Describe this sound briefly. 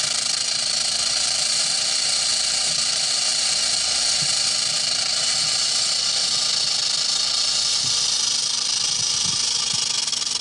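Rattlesnake's tail rattle buzzing continuously, a dense, high, hissing whir that holds steady without a break.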